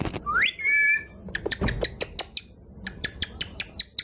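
Small caged pet birds calling: a rising whistle and a short chirp in the first second, then a quick run of short chirps, several a second, in the second half. A brief rustle comes at the very start.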